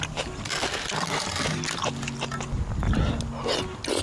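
Mouth sounds of someone eating cold chicken noodle soup (chogye guksu): noodles slurped, with a noisy stretch a second or so in, and chewing and smacking clicks.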